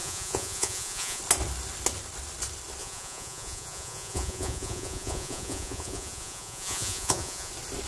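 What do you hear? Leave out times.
Mashed eggplant bharta frying in oil in a kadai, sizzling, while a metal spatula stirs and scrapes it against the pan with sharp clicks.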